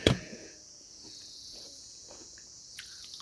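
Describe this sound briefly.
A glass of tea set down on a metal serving tray.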